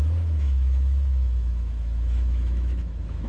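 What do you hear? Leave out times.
Jeep Wrangler TJ/LJ engine running at low revs off-road, the throttle coming on and easing off again and again, with occasional sharp knocks from the vehicle as it moves over the terrain.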